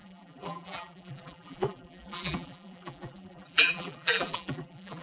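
Light kitchen clatter: scattered soft knocks of dishes and utensils, with a sharper clink about four seconds in and a few ticks after it.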